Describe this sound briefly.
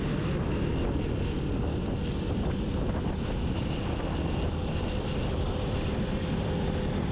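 Honda CG 125's single-cylinder four-stroke engine running steadily as the motorcycle cruises, heard from the rider's seat.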